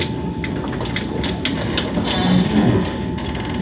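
Light, irregular clicks and taps, several close together in the first two seconds, then fewer, over faint room noise.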